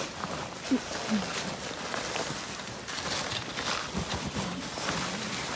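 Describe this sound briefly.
Outdoor ambience.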